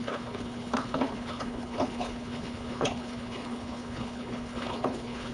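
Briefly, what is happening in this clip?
Several scattered light clicks and knocks of hands handling a wood screw and the pine 2x4 boards of a wooden ladder, with a steady hum underneath.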